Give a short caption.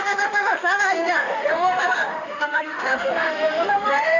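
Several women talking at once: overlapping chatter of voices, loud and continuous.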